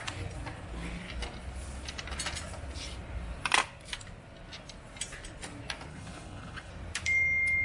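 Small clicks and taps of scanner parts and tools being handled, with one louder click about three and a half seconds in. A steady high tone starts near the end, over a low hum.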